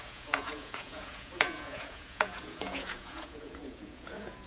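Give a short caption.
Mushroom cream sauce sizzling and bubbling in a hot skillet while it is stirred, with a few sharp knocks of the utensil against the pan.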